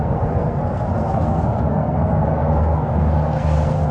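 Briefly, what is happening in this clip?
Steady outdoor background rumble with a low hum underneath, unbroken throughout.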